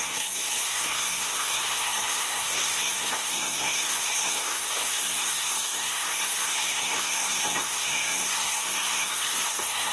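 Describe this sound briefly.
Sawmill band saw cutting a sengon (albizia) log: a loud, steady hiss of the blade running through the wood.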